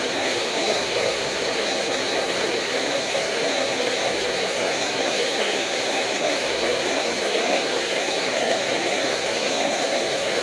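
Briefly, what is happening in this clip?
Mountain torrent: a small waterfall pouring over boulders into a rock pool, a steady, even rush of water.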